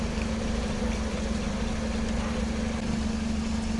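Car engine running steadily at the exhaust pipe, a constant low hum, while a sound level meter measures its exhaust noise.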